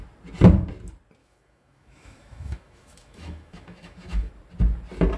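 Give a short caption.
Marine-plywood cabinet door and panels being handled: wooden knocks and rubbing.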